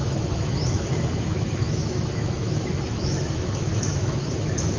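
Steady low background noise, with short rising high-pitched chirps repeating about once a second.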